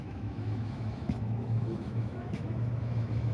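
A steady low mechanical hum, like a motor or engine running at a constant speed, with a few faint ticks and rustles over it.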